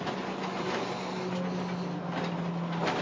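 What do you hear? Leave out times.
Cab interior of a Škoda 15TrM trolleybus on the move.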